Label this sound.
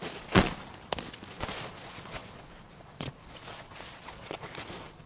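backpack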